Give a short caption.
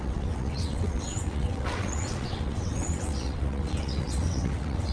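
Garden birds chirping and calling: many short calls, one after another, over a steady low background noise.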